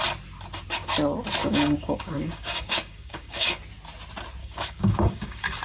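Paper rustling and scraping in quick strokes as a strip of yellow paper is handled and folded by hand, with a louder thump about four and a half seconds in.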